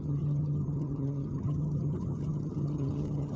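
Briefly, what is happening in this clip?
Car cabin while driving on a wet road.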